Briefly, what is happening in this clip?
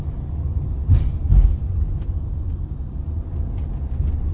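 Motorhome driving, heard from inside the cab: a steady low engine and road rumble.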